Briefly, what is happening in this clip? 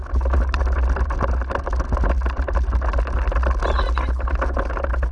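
Steady rumble and rattle of a dog-pulled wheeled rig rolling over a rough forest track, heard through a camera mounted on the rig's handlebar, with wind buffeting the microphone.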